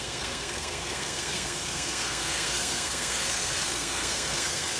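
Kimchi and sliced Chinese sausage sizzling in a stainless steel sauté pan as they are stirred with a spatula: a steady frying hiss that swells a little in the middle.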